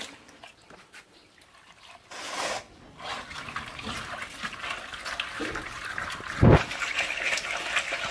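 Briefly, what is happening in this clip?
Hands washing small spotted snakehead fish in water.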